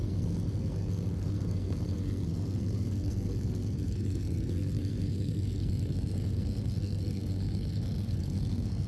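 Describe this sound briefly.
A race car engine idling steadily.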